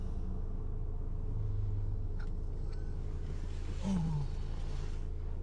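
Steady low engine and road rumble inside the cabin of a Ford Ranger pickup driving along.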